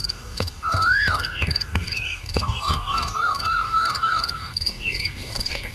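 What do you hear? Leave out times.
Outdoor nature sounds: birds chirping.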